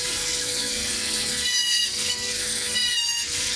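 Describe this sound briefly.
Homemade three-axis CNC router running, its spindle motor giving a steady whine over a high hiss.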